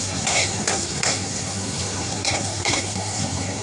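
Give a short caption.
Chopped garlic sizzling in hot vegetable oil in a metal pan.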